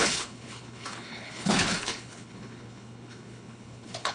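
Cardboard box and foam packing inserts being handled during unpacking: a brief rub of foam against cardboard, then a sharp knock a little under one and a half seconds in with a smaller one just after, and a few light taps near the end.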